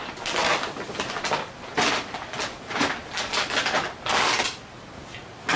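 Foil snack-chip bags crinkling and rustling as they are handled, in a run of irregular crackling bursts.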